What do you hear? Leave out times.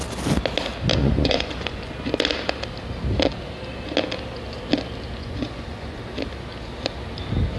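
Slate pencil being bitten and chewed close to the microphone.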